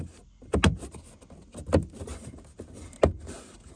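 Plastic rear-deck speaker grille being handled and pressed down into the parcel shelf, with three sharp clicks as its tabs snap in, the last the loudest.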